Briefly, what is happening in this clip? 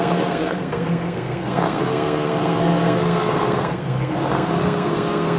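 Homemade DC electric motor, a copper-wire coil spinning between two magnets on paper-clip contacts, running with a steady pitched hum.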